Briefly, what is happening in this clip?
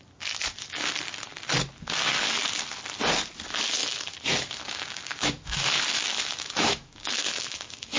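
Crunchy bingsu bead slime being squeezed and pressed by hand.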